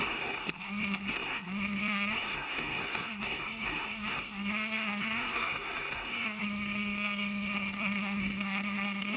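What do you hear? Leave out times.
Small two-stroke nitro engine of an HPI Savage X 4.6 RC monster truck, heard from a camera mounted on the truck. It holds a steady high-pitched note and revs up and down several times as the truck drives over sand.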